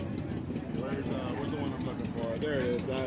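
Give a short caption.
A motorcycle engine running at idle, a steady rapid pulse, under the chatter of a crowd.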